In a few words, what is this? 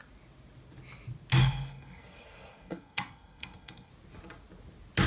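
Lego pieces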